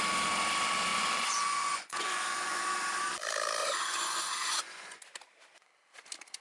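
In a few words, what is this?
milling machine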